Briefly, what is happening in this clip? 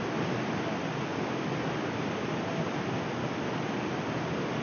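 River water flowing, a steady and even rushing.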